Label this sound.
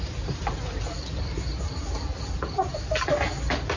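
chicken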